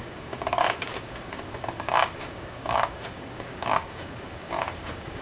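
Large scissors snipping through a sheet of stiff 7-count plastic canvas, each cut a short crisp crunch, about five snips roughly a second apart.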